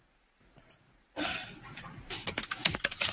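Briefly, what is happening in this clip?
Typing on a computer keyboard.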